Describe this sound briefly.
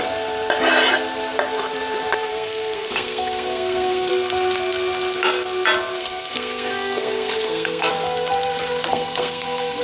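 Chopped onion sizzling as it fries in oil in a stainless steel saucepan, with a wooden spoon stirring and scraping against the pan, giving a few sharp clicks among the steady hiss.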